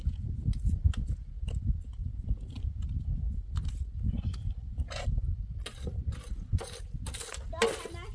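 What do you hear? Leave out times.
Low, gusting rumble of wind on the microphone, with scattered soft pats and clicks as flatbread dough is slapped between the hands and a metal spatula scrapes through charcoal in an iron saj griddle.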